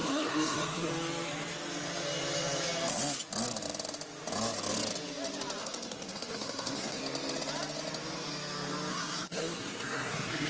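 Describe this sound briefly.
Small mini motorcycle engines running, holding steady at idle and revving up and down.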